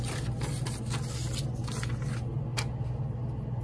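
Paper rustling and crinkling as clippings and pictures are handled, a scatter of short faint rustles and taps over a steady low hum.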